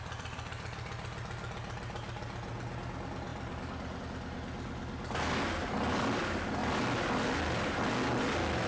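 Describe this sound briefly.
2009 Yamaha Raider's 1,854 cc air-cooled V-twin idling steadily.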